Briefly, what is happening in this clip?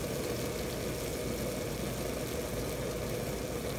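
Steady hum and hiss of a commercial gas cooking range, with fish frying in oil in a nonstick pan on a low flame.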